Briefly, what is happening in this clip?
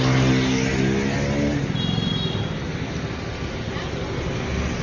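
Road traffic noise.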